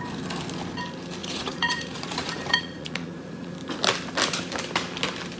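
A few light, ringing clinks against a salad bowl as croutons are added. About four seconds in, the plastic crouton bag crinkles briefly a few times.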